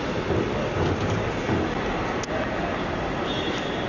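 Steady rumbling background noise of a busy airport forecourt, with a few faint clicks.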